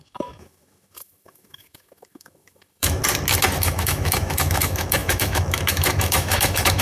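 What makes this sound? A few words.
flour sifter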